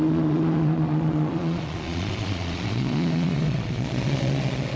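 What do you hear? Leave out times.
Classic cars' engines running in cruise traffic, the engine note rising and falling several times as the cars accelerate and ease off.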